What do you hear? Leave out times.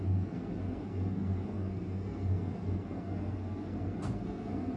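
Electric train of the Bernina line running over the rails.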